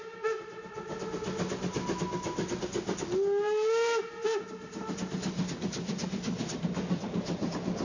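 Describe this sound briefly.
Narrow-gauge steam locomotive working hard uphill, its fast, steady exhaust beats growing louder as it approaches.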